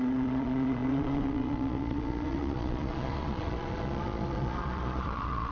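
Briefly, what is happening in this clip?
Racing kart engine at full race pace: its note climbs steadily as the kart accelerates.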